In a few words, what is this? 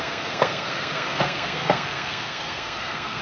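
steam train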